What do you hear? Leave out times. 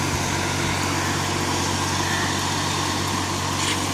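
Ford tractor's diesel engine running steadily under load as it pulls an implement through a flooded field, slowly growing fainter as it moves away.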